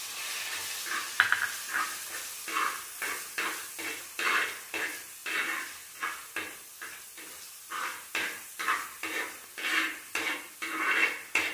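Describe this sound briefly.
Mustard seeds popping and crackling in hot oil in a clay pot.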